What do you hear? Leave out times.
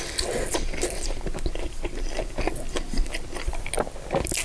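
Close-miked eating of a McDonald's breakfast sandwich: biting and chewing.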